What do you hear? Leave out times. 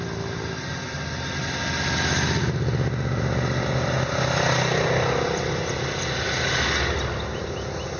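A line of motorcycles riding past one after another.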